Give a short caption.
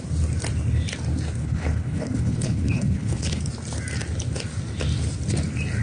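Goats grazing close by: faint, irregular crunching and tearing as grass is bitten off and chewed, over a low rumble.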